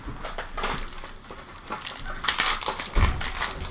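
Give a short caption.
Plastic foil hockey card pack wrappers being torn open and crinkled in irregular crackling bursts, with the cards being handled.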